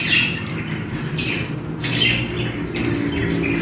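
An African grey parrot feeding from a bowl of sunflower seeds, with sharp little clicks as its beak cracks and shifts the seeds. A few short bird chirps come about a second apart.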